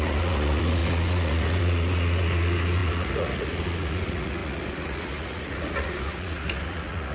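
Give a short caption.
Street traffic.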